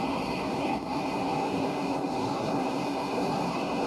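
Steam locomotive venting steam: a steady, loud hiss.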